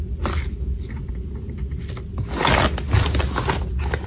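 Rustling and crinkling of school bags being handled and rummaged through: a short rustle about half a second in, then a longer run of rustling from about two and a half seconds in.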